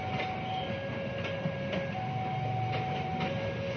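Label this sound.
level crossing alarm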